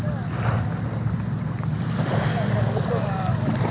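Wind buffeting a wearable action camera's microphone: a steady low rumble, with faint wavering voices or calls above it.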